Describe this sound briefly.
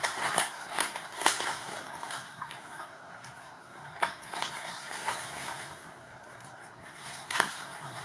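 A parcel's packaging being cut open and handled: scissors snipping, and paper, cardboard and plastic wrapping crinkling and rustling, with irregular sharp clicks and crackles.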